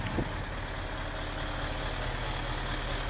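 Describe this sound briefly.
Mercedes-Benz Actros 1848 tractor unit's diesel engine idling steadily. Its loudness rises and falls a little as the microphone moves around the truck.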